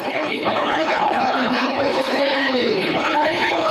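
Crowd chatter: many women's voices talking over one another at once.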